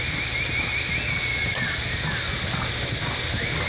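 Reining horse loping on soft arena dirt, its hoofbeats dull and uneven. A thin, wavering high tone runs through it, with a couple of sharp clicks.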